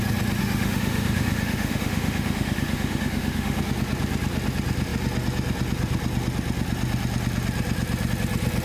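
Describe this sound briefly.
Triumph Speedmaster 865's 865 cc parallel-twin idling steadily.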